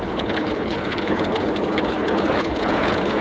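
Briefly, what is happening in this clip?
Steady rushing roar with a dense crackle running through it, from an erupting volcanic fissure's lava fountain.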